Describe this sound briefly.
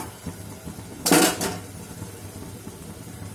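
Spoon stirring greens in a stainless steel cooking pot.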